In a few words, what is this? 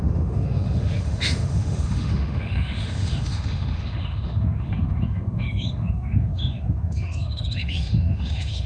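birds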